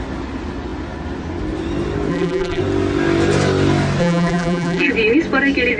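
A motor vehicle's engine passing close by on the street, swelling to its loudest about three and a half seconds in and then fading. A person's voice comes in near the end.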